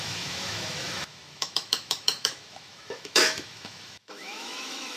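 Steel spoon scraping and tapping against the rim of a small steel mixer-grinder jar, about six quick taps to knock the powder off, followed by a short clatter as the steel lid goes back on the jar.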